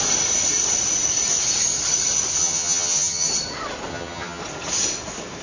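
Passenger train running round a curve, its wheels squealing against the rail in a steady high-pitched squeal over the rumble of the running train. The squeal stops about three seconds in, and a brief high rushing sound follows just before five seconds in.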